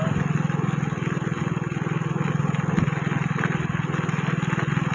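Small motorbike engine running steadily at cruising speed on a dirt road, with one short knock about three seconds in.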